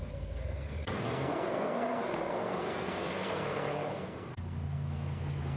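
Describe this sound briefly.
Three V8 engines in turn, with abrupt changes between them. First a steady low idle from a Batmobile replica.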